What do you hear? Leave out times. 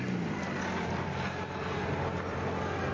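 Engine of a battered demolition-derby car running as it drives slowly over grass.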